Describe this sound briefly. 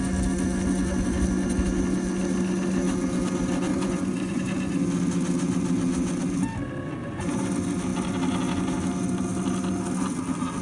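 Clay 3D printer running.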